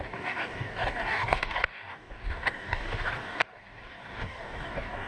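Footsteps and knocks on the wooden plank deck of a cable suspension footbridge, irregular and clattering, easing off about three and a half seconds in, over a steady rush of falling water from the waterfall below.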